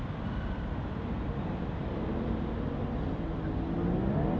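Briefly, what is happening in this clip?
Steady hum of city road traffic.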